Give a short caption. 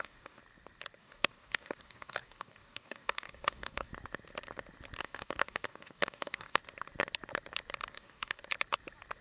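Heavy rain, with raindrops striking the camera's housing as a dense, irregular patter of sharp taps.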